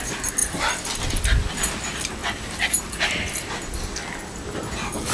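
West Highland white terriers whimpering softly and moving about close by, with scattered light clicks and scuffles.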